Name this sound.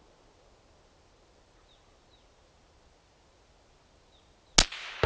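rifle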